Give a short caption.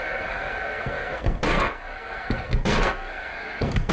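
Nail gun firing nails through plywood sheathing into the wall studs.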